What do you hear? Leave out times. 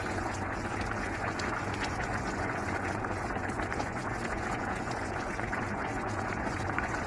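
A pot of fish paksiw, fish and long green chilies in vinegar broth, simmering on a stove burner with a steady bubbling and crackling.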